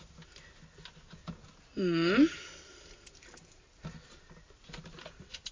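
Plastic draining basket of a portable washing machine being twisted and rattled in its drum, giving light clicks and scrapes as it is turned to find its release position. About two seconds in, a woman lets out one short voiced sound whose pitch dips and rises.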